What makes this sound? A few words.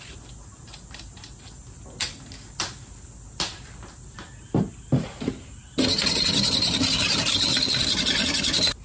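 kitchen utensils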